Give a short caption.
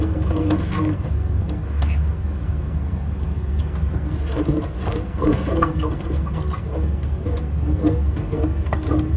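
Wooden spoon stirring coconut milk in an enamel pot, with irregular small scrapes and taps against the pot, over a steady low rumble. The coconut milk is being heated and stirred toward a boil.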